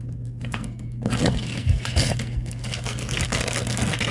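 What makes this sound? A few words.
plastic packaging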